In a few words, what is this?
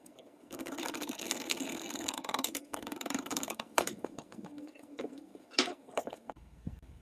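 cooling metal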